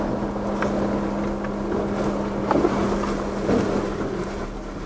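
Off-road 4x4's engine running low and steady as the vehicle crawls slowly along a dirt trail, with a few light clicks and knocks scattered through it.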